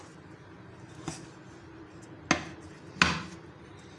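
A few separate sharp knocks of a china plate against an aluminium cake tin as the tin is turned over onto the plate, the two loudest about three and nearly three and a half seconds in.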